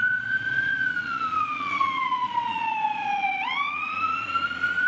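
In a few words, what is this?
fire truck siren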